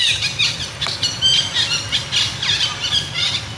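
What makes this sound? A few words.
animal calls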